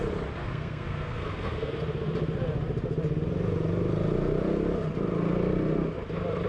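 KTM Duke motorcycle engine running at low speed, its note rising and falling slightly as the throttle is worked, with a brief dip in level near the end.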